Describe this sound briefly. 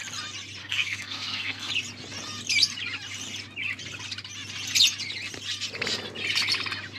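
A flock of budgerigars chattering and chirping without pause, a busy mix of warbles and short squawks.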